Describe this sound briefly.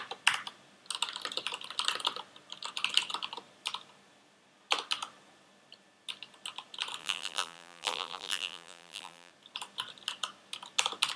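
Typing on a computer keyboard: quick, irregular runs of keystrokes with short pauses between them, as a line of code is entered.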